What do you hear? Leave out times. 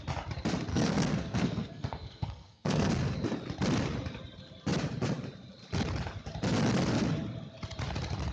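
Aerial firework shells bursting in a continuous barrage.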